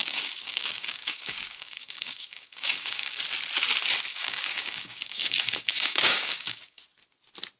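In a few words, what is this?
bubble wrap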